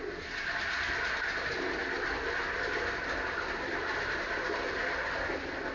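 Kitchen tap running steadily into a pot in the sink, the water splashing as a hand rinses grains in it; the flow gets louder about half a second in.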